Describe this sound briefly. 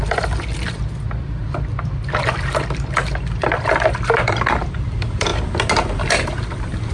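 Ceramic plates and bowls clinking against each other and the plastic basin while dishes are washed by hand, with water sloshing and splashing. Sharp clinks come in scattered clusters, busiest in the first two-thirds, over a low steady rumble.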